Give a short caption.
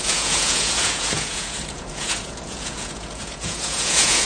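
Plastic packaging and disposable plastic gloves crinkling and rustling as they are handled, with scattered short clicks and taps on the counter.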